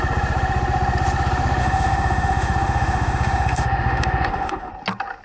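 Brixton Felsberg 125's air-cooled single-cylinder four-stroke engine idling with a steady, even beat. Near the end it turns muffled and fades out, followed by a couple of knocks.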